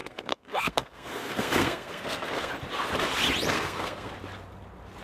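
The zipper of a stuff sack being pulled open, then a Russian Ratnik 6Sh120 universal shelter tarp being pulled out and shaken open, its fabric rustling loudly for a couple of seconds before it settles.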